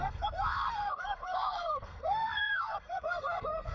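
Two riders on a slingshot ride screaming and laughing in many short rising-and-falling cries, over a steady rush of wind on the ride's on-board microphone.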